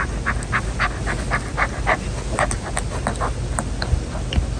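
A puppy gnawing on a plastic chew-toy bone: a quick run of short clicks and scrapes from its teeth on the toy, about three or four a second.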